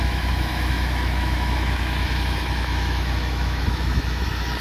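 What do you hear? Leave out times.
FAW 380 hp heavy truck's diesel engine pulling a loaded tipper trailer slowly uphill: a steady low rumble that eases slightly as the truck moves away.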